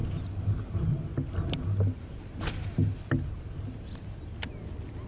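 Handling noise from a plastic kayak and a baitcasting rod and reel as a topwater frog lure is worked: scattered light clicks and a few low knocks against faint outdoor background.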